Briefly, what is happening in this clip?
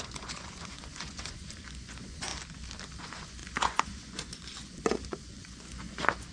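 Wood campfire burning and crackling, with a few irregular sharp pops from the burning logs.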